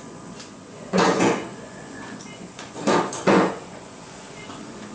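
Three short scraping noises: one about a second in, then two close together about three seconds in.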